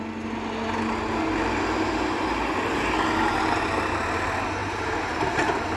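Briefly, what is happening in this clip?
Diesel engines of a wheeled excavator and farm tractors running steadily, with several sharp knocks as the excavator's bucket digs and dumps sand into a trolley.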